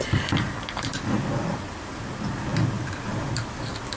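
A thin utensil clicking and scraping against the inside of a glass candle jar as it digs through the melted wax for a buried jewelry packet. A few sharp clicks come in the first second or so, then fainter scattered ticks.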